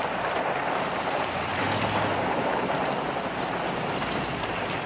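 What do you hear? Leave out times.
1965 Chevrolet Corvette Sting Ray driving past.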